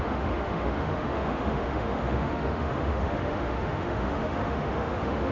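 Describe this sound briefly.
Stream water rushing over rocks: a steady, even wash of noise with no breaks or changes.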